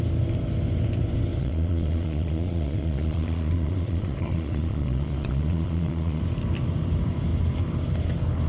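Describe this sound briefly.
A steady low mechanical hum, like a motor or engine running at an even speed, with a few faint clicks over it.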